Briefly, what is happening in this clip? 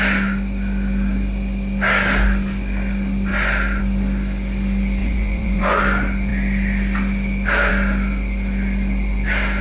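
A man breathing heavily.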